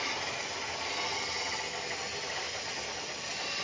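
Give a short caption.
Gas welding torch hissing steadily, its flame blown into a stock Yamaha Lexi muffler can to burn out the internal baffles.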